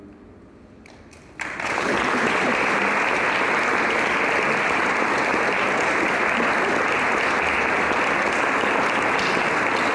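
The band's final brass chord dies away. A few scattered claps follow, and the audience breaks into steady applause about one and a half seconds in.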